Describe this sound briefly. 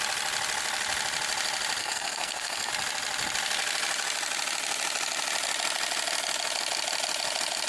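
BMW E39 530d straight-six diesel idling with a fast, even ticking rattle from the front of the engine. The owner can't tell whether the noise is the timing chain or a pulley in the belt drive.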